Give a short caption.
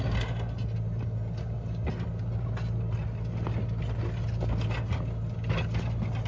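John Deere 6115M tractor engine running steadily under load while ploughing.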